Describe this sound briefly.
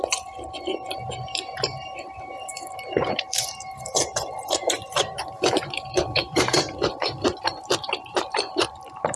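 A person chewing and biting food with the mouth, in irregular wet clicks and crisp crunches, including crunchy bites of raw vegetable.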